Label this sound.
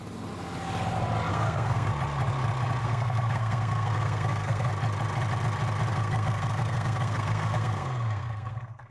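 snowmobile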